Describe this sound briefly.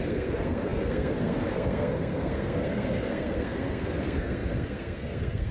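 Ocean surf breaking and washing up the beach, with wind buffeting the microphone in a steady rumble.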